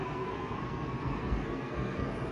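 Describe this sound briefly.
Seoul Subway Line 7 electric train pulling out of the station: the whine of its traction motors climbs steadily in pitch as it gathers speed, over a constant rumble of wheels on rail.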